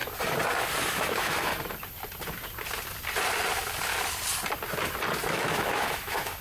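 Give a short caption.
Chick starter feed being scooped by hand from a feed bag and poured into a plastic chick feeder: irregular rustling and pouring, with a couple of sharp knocks.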